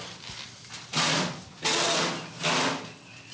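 Three loud scraping, rustling noises, a bit under a second apart, of household items being shifted and handled in a cluttered utility room, with a faint high squeak near the end.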